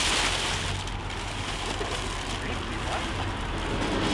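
Road traffic running steadily, with the plastic wrapping on a mattress crinkling and rustling as it is slid onto a metal utility trailer.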